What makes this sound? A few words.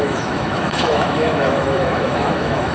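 baseball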